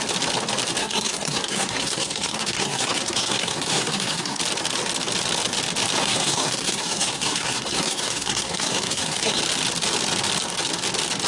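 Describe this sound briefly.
Heavy rain in a flash-flood downpour: a loud, steady hiss of rain made of countless tiny drop hits, unbroken throughout.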